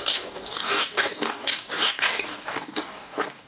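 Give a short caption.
Close-up crunching of crispy fried chicken drumsticks being bitten and chewed: irregular crisp crunches of the fried coating, with wetter chewing between bites.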